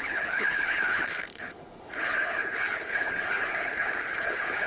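Spinning reel being cranked, its gears giving a steady whirring rattle while a hooked small catfish is reeled in. The cranking stops briefly just under two seconds in, then resumes.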